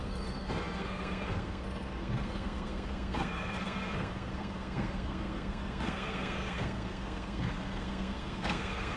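A dark, noisy instrumental backing track with no vocals. It has a steady low hum underneath and a grinding, machine-like texture, and a brighter swell comes back about every two and a half seconds.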